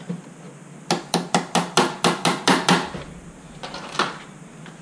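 Small hammer tapping out the front pin of an X01 PDW chassis: a quick run of about nine sharp metal taps, about five a second, then two or three single taps near the end.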